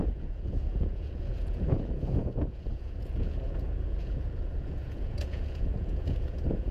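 Wind buffeting the microphone aboard a fishing boat at sea, over a steady low rumble and rushing water, with a couple of light ticks near the end.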